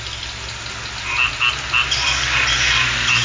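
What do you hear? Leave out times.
Frogs calling in the rain.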